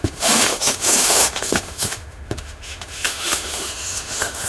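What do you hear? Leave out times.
A knife slitting the packing tape on a styrofoam box, with scratchy tearing and scraping in two spells and a few sharp clicks, as the styrofoam lid is worked loose and pulled open.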